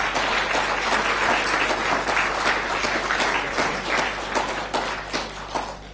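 Audience applauding at the end of a talk: dense clapping from many hands that thins out to a few last claps and stops near the end.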